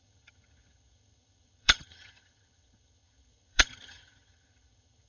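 Two shotgun shots about two seconds apart, each a sharp crack with a short echoing tail.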